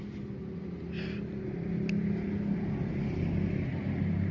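An engine running steadily with a low drone that grows louder about one and a half seconds in, and one short high click.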